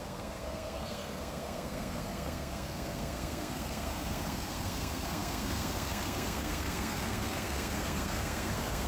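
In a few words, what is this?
flowing water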